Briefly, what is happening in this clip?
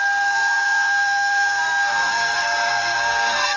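Homemade metal lathe turning a steel spindle shaft, the tool taking a cut: a steady high whine over a metallic hiss.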